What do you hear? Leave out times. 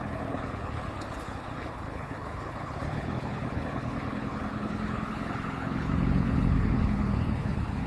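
Car engines and exhausts as cars drive slowly past.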